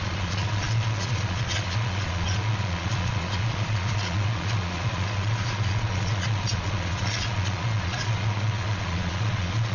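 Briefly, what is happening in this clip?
Samosas shallow-frying in hot oil in a wok, with sparse crackles and pops, over a steady low hum. A couple of sharp clicks of metal tongs against the wok.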